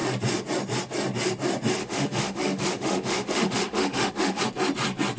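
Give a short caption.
Hand saw cutting through a small block of walnut: a couple of starting strokes, a short pause.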